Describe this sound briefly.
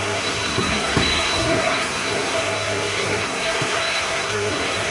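Shark DuoClean cordless stick vacuum running steadily, its motor whining as the floor head is pushed over carpet.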